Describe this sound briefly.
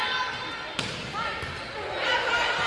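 A volleyball rally in an echoing gymnasium: sharp thuds of the ball being served, passed and hit, over indistinct chatter and calls from players and spectators.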